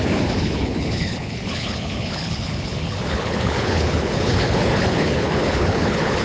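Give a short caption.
Ocean surf breaking and washing up the beach, with wind buffeting the microphone.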